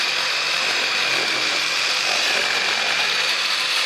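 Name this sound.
jigsaw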